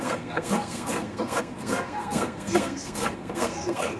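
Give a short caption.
Knife shredding a cabbage head on a wooden chopping board.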